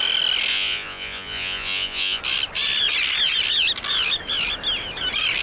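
A breeding colony of terns screaming: many harsh, overlapping calls, one after another.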